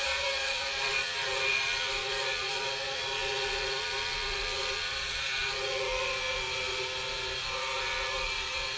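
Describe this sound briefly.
Handheld electric power tool working on an aluminium boat hull.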